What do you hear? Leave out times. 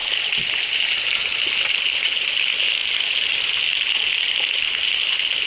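Small waterfall at light flow, thin strands of water falling off a rock ledge and splashing below.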